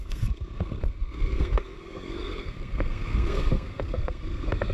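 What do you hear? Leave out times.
Motorcycle engine running under way, its pitch rising and falling again and again as the throttle opens and closes, with scattered sharp knocks and rattles.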